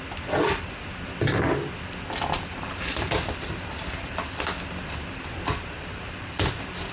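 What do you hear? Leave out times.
A cardboard trading-card box and its sealed card pack being opened by hand: scattered crinkles, rustles and clicks of the packaging.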